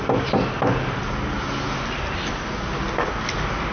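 A fist knocking on an old wooden door: four quick knocks about a quarter second apart in the first second, followed by a fainter single click about three seconds in.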